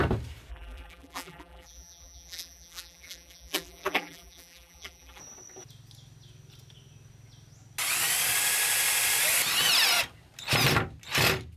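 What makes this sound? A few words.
power tool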